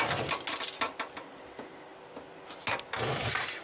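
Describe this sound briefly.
Hand screwdriver undoing small screws from a satellite receiver's sheet-metal chassis: scattered metallic clicks and scrapes, with loose screws clinking down onto a stone worktop.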